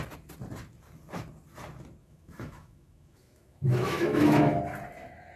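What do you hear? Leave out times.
A few irregular knocks and shuffles.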